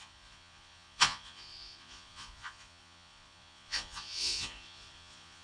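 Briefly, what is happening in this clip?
Plastic clips of a laptop's bottom cover snapping loose as a plastic pry tool is worked along the seam.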